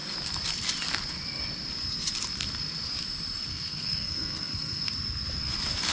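A steady, high-pitched insect drone, with a few short scrapes and rustles of a homemade digging tool working dry soil and leaf litter.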